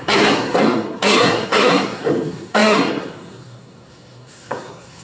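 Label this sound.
knocking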